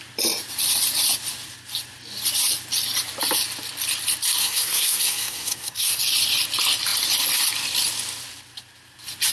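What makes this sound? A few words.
paper wrapper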